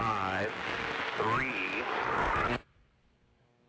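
Landing height callouts ('five', 'three') over a hissing radio channel. The hiss cuts off abruptly about three seconds in as the transmission ends, leaving near silence.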